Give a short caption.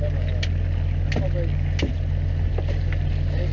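Fishing boat's engine running steadily with a deep, even hum.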